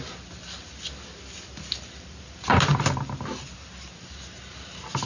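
Light handling sounds of craft transfer sheets being sorted on a table, with one sudden knock about two and a half seconds in.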